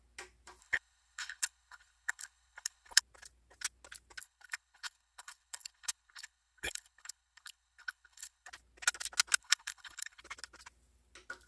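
Inch-pound torque wrench ratcheting on the camshaft bearing cap nuts of a BMW M52TU/M54 six-cylinder head: a long run of quiet, sharp clicks, several a second, with a quicker flurry near the end. The cam caps are being torqued down to 11 ft-lb (132 in-lb).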